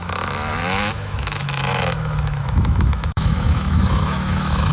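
Dirt bike engine running and revving, its pitch rising and falling as the throttle opens and closes, with a momentary dropout about halfway through.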